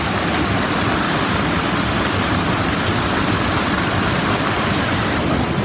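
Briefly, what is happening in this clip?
Small mountain creek running and splashing down a rocky channel over granite boulders: a steady rushing of water.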